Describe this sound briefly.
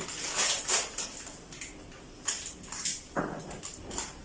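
Light clinks and scrapes of a spoon against a small metal bowl and over thin-stretched feteer dough as melted ghee is spread on it.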